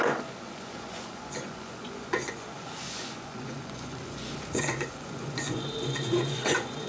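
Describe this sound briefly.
Light clicks and taps of glass and metal as a small Stirling engine model and its glass spirit lamp are handled.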